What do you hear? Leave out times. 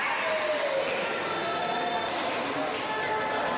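Badminton rally.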